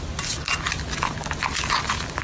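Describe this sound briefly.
Foamy slime being stirred with a utensil in a ceramic bowl.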